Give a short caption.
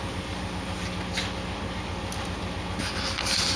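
Small pets scampering on a hardwood floor.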